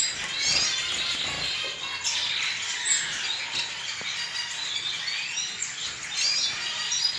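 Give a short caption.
Small caged finches, Gouldian finches among them, chirping and calling in a continuous high chatter, with a longer arching call now and then. Occasional soft knocks and wing flutters sound as birds hop and fly about the cage.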